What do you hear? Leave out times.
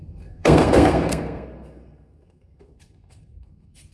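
Bulgarian Makarov pistol firing 9x18mm rounds at an indoor range.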